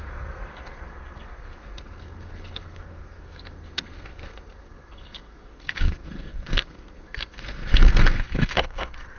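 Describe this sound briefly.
Middle spotted woodpecker feeding at a wooden seed tray: irregular sharp taps and clicks as it picks through the seeds and knocks against the feeder.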